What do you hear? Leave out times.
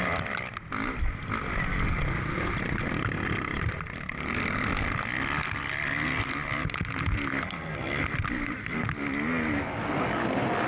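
Motocross motorcycle engines revving up and down as the bikes race over the dirt track.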